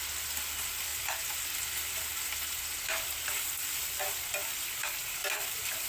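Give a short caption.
Ground pork and onions sizzling steadily in a frying pan while a metal spoon stirs through it.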